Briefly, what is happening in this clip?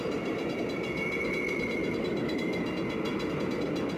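Passenger train's multi-tone air horn sounding the grade-crossing pattern: long, long, short.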